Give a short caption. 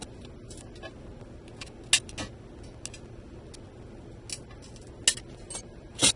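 Clear sheet glass being broken away from a scored circle, with sharp snaps and clinks of the glass scrap and tools on the work surface: a dozen or so irregular clicks.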